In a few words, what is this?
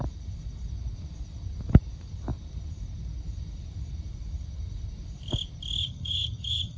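cricket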